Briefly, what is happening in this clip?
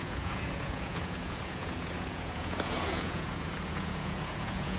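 Street traffic noise: vehicle engines running and passing under a steady hiss.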